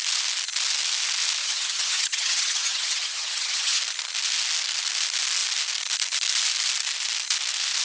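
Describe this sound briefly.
Sped-up outdoor ambient sound.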